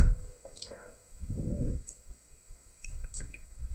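A few quiet, scattered clicks at a computer, with a quick cluster of them about three seconds in, as the trading screen is switched to another stock's chart.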